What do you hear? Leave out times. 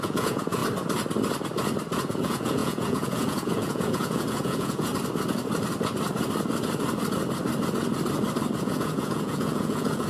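B-25 Mitchell bomber's Wright R-2600 fourteen-cylinder radial engine, just caught on startup, running at a steady idle with a rapid crackle of exhaust pops.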